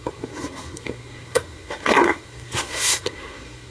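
Metal and glass dip pens being set down on a tabletop: scattered light clicks and taps, with a short, louder rustle about two seconds in and a fainter one about a second later.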